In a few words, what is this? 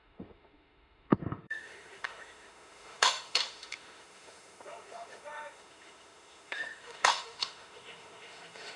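softball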